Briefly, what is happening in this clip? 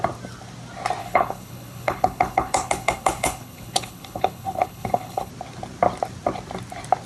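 A spoon stirring thick cake batter in a ceramic mug, clinking and scraping against the mug's sides.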